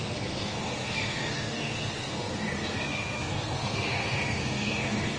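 Forest ambience: scattered short bird calls, some sliding down in pitch, over a steady background hiss.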